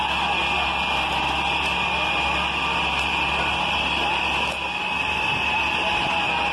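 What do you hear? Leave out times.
Hitachi EX200 hydraulic excavator's diesel engine running steadily while its boom is worked, lowering the raised bucket from rooftop height.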